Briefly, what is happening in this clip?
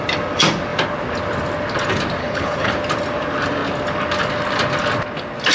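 Semi-trailer landing gear being wound by its hand crank, with several sharp metal clanks from the crank and gear.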